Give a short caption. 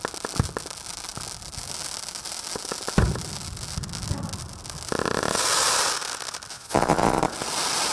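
Tai Pan Rampage 150-shot firework barrage cake firing its last shots: a steady hiss and crackle dotted with sharp reports.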